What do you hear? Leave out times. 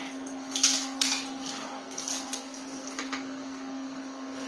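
Steady electrical hum.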